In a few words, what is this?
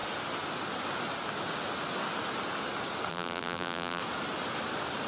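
waterfall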